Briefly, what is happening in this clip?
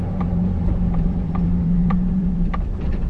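A Jeep Wrangler's engine running as it creeps along a sandy track: a steady low hum with scattered light clicks and rattles.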